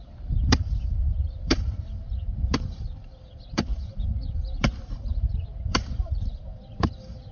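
A sharp chopping or knocking strike repeated steadily about once a second, around ten strikes in all, over a low rumble.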